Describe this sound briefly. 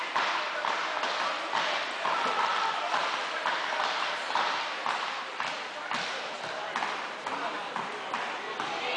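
Step routine on a gym floor: repeated foot stomps and cane taps, in uneven clusters, over continuous crowd chatter.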